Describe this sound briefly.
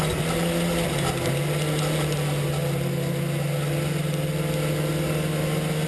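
IMCA Sport Compact race car's four-cylinder engine running hard under race load, heard from inside the car.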